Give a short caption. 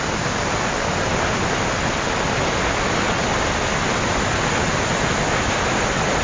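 Engine-driven corn sheller running continuously: a small stationary engine's steady hum under the dense rushing rattle of cobs being stripped of their kernels.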